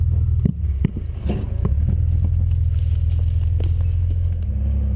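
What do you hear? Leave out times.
Off-road vehicle engine idling steadily at close range.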